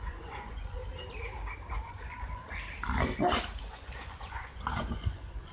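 Boerboel dogs making short throaty vocal noises, with one louder, pitched throaty sound about three seconds in.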